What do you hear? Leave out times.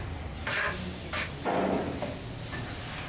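A steel trowel scraping and scooping tile adhesive: several short scrapes.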